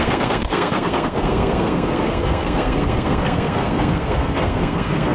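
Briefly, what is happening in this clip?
Hunslet 0-6-0 tank engine steam locomotive approaching and passing with its train.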